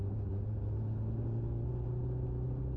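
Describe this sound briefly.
A race vehicle's engine running hard and steadily.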